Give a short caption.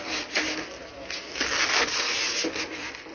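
A taped cardboard carton being opened by hand.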